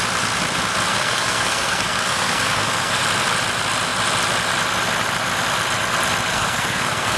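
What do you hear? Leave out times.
Ford 7840 tractor's six-cylinder diesel engine running steadily while pulling a plough through stubble, as the tractor drives past.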